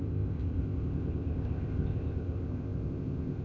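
Airliner engine noise heard inside the passenger cabin: a loud, steady low rumble with a faint hum.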